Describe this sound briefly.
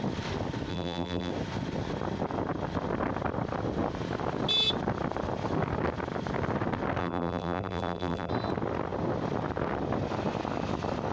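Wind buffeting the microphone and road noise from a moving vehicle on a road.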